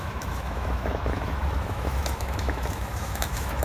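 Delivery truck's engine running, a steady low rumble.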